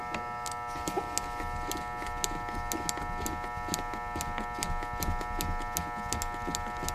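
A motocross fork's clicker damping adjuster being turned out with a screwdriver, its detents clicking evenly about three times a second as it is backed all the way off.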